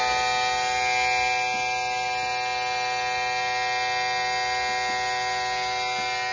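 Autool CT-150 fuel injector tester running its high-speed spray volume test: two Datsun 280ZX fuel injectors pulsing rapidly, making a steady high-pitched buzz, with a hiss of test fluid spraying into the measuring cylinders.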